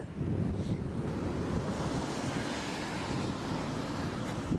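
Wind rushing over the microphone, mixed with cars passing on a wet road with tyre hiss and engine rumble; a steady, loud rush with no clear single event.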